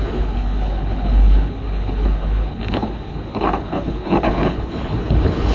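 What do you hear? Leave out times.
Hands sewing: cloth rustling and thread drawn through fabric in short hissing pulls, with a couple of small clicks.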